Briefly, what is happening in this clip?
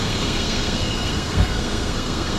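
Hino 500 truck's diesel engine idling steadily.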